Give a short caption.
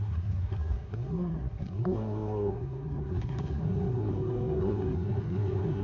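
Toyota Tacoma's engine running as the truck drives over a rough desert dirt road, under a steady low rumble.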